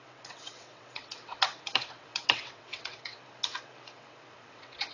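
Typing on a computer keyboard: a quick, irregular run of key clicks, then a pause and a few more clicks near the end.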